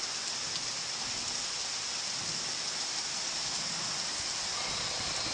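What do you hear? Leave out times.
Heavy thunderstorm downpour: a steady hiss of rain pouring onto the ground, street and roofs.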